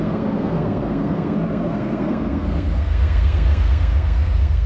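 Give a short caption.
Heavy, steady rumble of the icebreaker USCGC Healy under way, its hull grinding and crushing through Arctic sea ice, with water rushing along the hull and wind on the microphone. The sound changes abruptly a few times.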